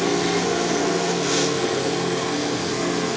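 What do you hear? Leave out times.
Tohatsu outboard motor on a 22-foot plywood skiff, running steadily at speed as the boat passes.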